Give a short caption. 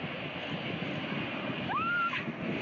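Four jet engines of the Boeing 747 Shuttle Carrier Aircraft flying low overhead.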